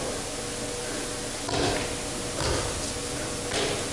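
Three short, sharp sounds from performers moving and grappling on a stage, the first, about two seconds in, the loudest, over a low steady room hum.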